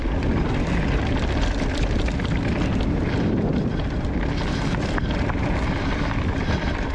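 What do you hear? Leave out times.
Wind rushing over the microphone and tyre noise on hard-packed dirt as a Specialized Levo electric mountain bike rolls along singletrack, a steady drone throughout.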